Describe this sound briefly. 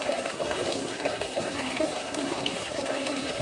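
Water running steadily in a thin stream from a garden fountain's tap-shaped spout, splashing into the water-filled pot below.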